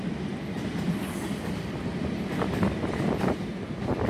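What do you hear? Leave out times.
Freight train of tank wagons passing close by, hauled by a Sri Lanka Railways M2-class diesel locomotive.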